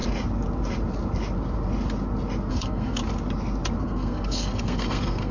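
Steady low hum inside a car cabin, with scattered small clicks and crinkles from snack eating and a plastic water bottle's cap being twisted open; the sharpest click comes about two and a half seconds in.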